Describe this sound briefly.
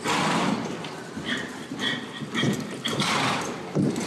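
Hooves of a loping horse thudding dully in soft arena dirt.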